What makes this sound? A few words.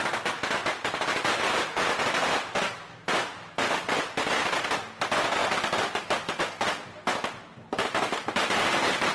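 firecrackers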